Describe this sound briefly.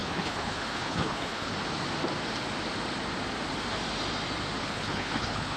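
Steady din of road traffic and heavy machinery, with the diesel engine of a loaded Scania tipper truck running.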